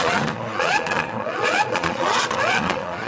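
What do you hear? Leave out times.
Lamborghini Aventador V12 revved over and over at a standstill: a rapid string of short rising revs, with sharp cracks among them.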